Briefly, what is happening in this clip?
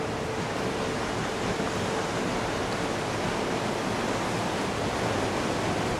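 Sea surf breaking on a rocky shore, a steady, loud rush, mixed with wind on the microphone.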